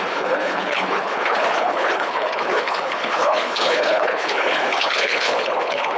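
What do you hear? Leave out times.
Indistinct voices of people talking in the background, with a few sharp clicks and knocks scattered through.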